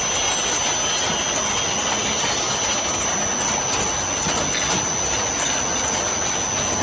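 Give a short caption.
Cauliflower processing line running: a stainless-steel mesh-belt conveyor driven by a worm-gear motor, giving a steady mechanical noise with a thin high whine and a few light clicks.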